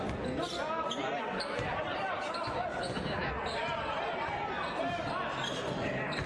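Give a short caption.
Basketball game in a gymnasium: the ball bouncing on the hardwood court under steady talk and shouts from spectators and players, all echoing in the hall.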